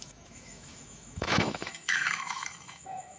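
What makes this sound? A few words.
ladle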